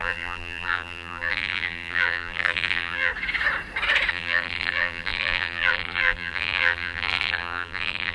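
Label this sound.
animal calls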